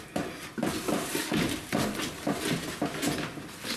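Record album jackets being pulled out of a wire-divider record rack, the sleeves scraping and knocking against the metal wires in a run of irregular clacks and rustles.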